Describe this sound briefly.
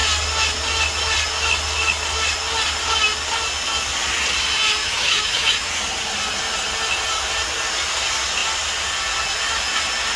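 Electric die grinder running at high speed with a carving burr grinding into wood.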